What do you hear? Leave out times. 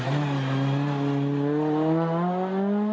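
Rally car engines pulling hard up a winding stage, the engine note climbing through each gear and dropping back at every shift, over and over.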